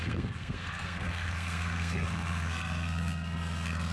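Cessna 152 light plane's four-cylinder Lycoming engine and propeller running at a steady, even pitch as the aircraft rolls past on grass.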